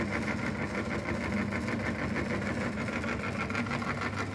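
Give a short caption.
Belt-driven meat grinder running steadily, its motor, belt pulley and auger giving a continuous mechanical hum with a fast, even rattle.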